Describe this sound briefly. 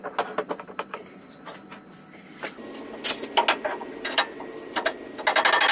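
Scattered clicks, taps and knocks of hand tools and steel parts being handled on a steel-tube motorcycle frame.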